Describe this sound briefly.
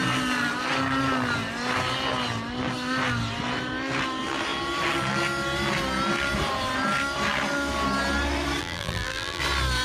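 Synergy N7 radio-controlled helicopter's nitro engine and rotor blades in aerobatic flight, the pitch wavering up and down with the manoeuvres.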